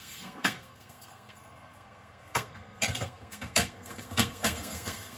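A metal baking tray knocking and clattering against the oven door and rails as it is slid into an oven: one clunk about half a second in, then a run of sharp clatters from about three seconds on.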